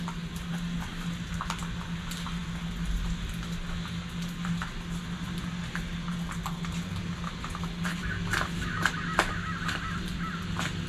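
Chickens and small birds pecking at grain scattered on the ground: many short ticks and taps, with soft bird calls about two-thirds of the way through, over a steady low hum.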